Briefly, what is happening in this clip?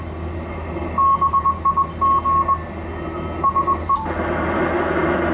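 Morse code (CW) signal from a Yaesu FTdx1200 HF transceiver's speaker: a tone of about 1 kHz keyed on and off in dots and dashes over band hiss.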